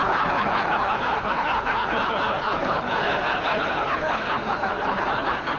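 A seated audience laughing together: many people's laughter breaks out suddenly and carries on, easing off slightly near the end.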